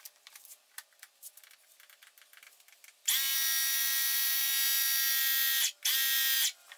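Portable electric tyre inflator (small air compressor) running with a steady high buzz for about two and a half seconds, stopping briefly, then a second short burst, putting a little air into a mini bike inner tube, about 1 to 2 psi, to seat it in the tyre. Faint handling clicks come before it.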